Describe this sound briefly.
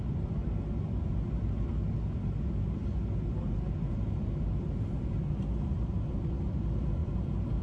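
Cabin noise of a Boeing 777-300ER with GE90-115B engines landing: a steady rumble of airflow and engines.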